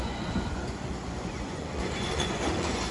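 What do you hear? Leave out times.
Portram low-floor tram pulling away.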